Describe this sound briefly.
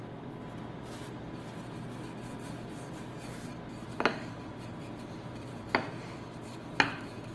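Floured hands rub and press a sugar-filled dough round flat on a wooden board, a faint rustling over a low steady hum.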